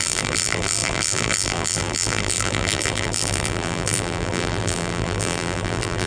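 Socket ratchet wrench clicking quickly, about five clicks a second, as lock nuts are backed off the studs on a trailer jack's top plate. The clicking thins out to a few scattered clicks after about three and a half seconds.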